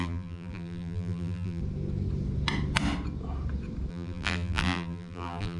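Hammer striking a punch against a freeze plug in a Ford N-series engine block, sharp metal-on-metal blows: one at the start, then two quick pairs of strikes. The weeping plug is being knocked into the water jacket so it can be pulled out.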